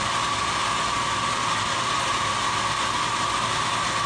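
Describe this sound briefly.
Speed Queen top-loading washing machine filling with water.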